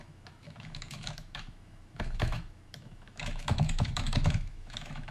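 Typing on a computer keyboard: irregular keystrokes in short runs, busiest a little past halfway.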